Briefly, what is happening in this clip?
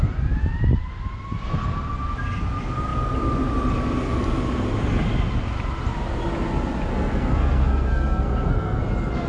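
Emergency vehicle siren wailing, its pitch gliding slowly down.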